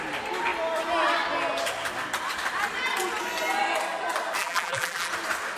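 Sports-hall crowd ambience: distant voices of players and spectators calling out, with scattered light footsteps and clicks on the wooden court.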